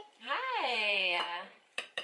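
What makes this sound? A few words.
utensils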